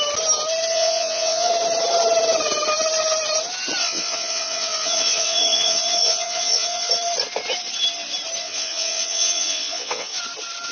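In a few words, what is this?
angle grinder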